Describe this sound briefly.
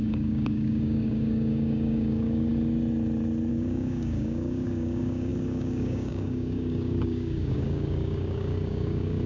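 ATV engines running steadily, their pitch dipping and picking back up several times as the throttle changes.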